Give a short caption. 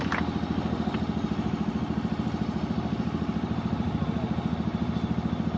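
A small engine idling steadily with a fast, even pulse.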